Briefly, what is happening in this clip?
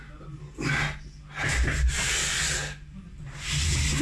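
A man breathing hard from exertion, mid-set on a lat pulldown.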